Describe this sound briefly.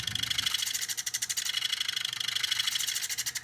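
A wood lathe spinning a large oak blank while a turning gouge cuts it: a rough, hissing scrape of shavings that comes in several stretches with brief breaks and a few louder strokes.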